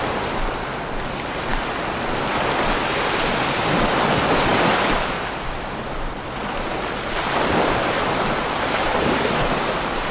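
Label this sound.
ocean waves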